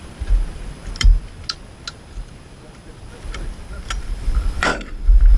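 Sharp metallic clicks of a side-by-side shotgun being handled and loaded: several light clicks in the first half, then a louder sharp crack about four and a half seconds in. A low rumble of wind on the microphone follows.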